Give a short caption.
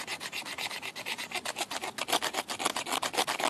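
A multi-tool blade scraping a wooden stick to make fine tinder shavings.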